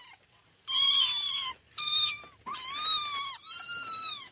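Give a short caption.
Young kittens mewing.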